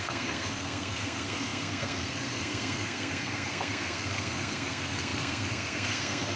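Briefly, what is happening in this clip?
Chicken pieces frying in red spice paste in a wok, a steady sizzling hiss, with a few faint clicks of a wooden spatula against the pan.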